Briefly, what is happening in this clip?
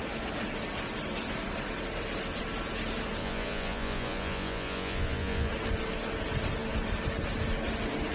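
Horizontal cardboard baler and its feed conveyor running, with a steady mechanical hum from the hydraulic power unit and drive motors.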